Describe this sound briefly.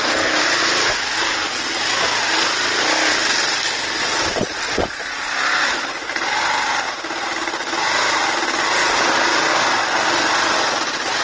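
Kawasaki KLR 650 single-cylinder four-stroke engine running as the motorcycle rides along and down a dirt forest trail.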